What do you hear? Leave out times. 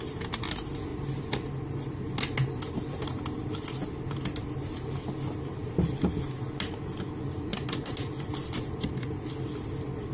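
Steel piston ring being worked by hand onto a 1.9 dCi diesel piston: irregular light metallic clicks and ticks as the ring and piston knock together, over a faint steady hum.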